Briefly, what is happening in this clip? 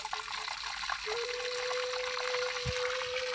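Fish frying in hot oil in a small pan over a wood fire: a steady sizzle with fine crackling. A steady hum sits underneath.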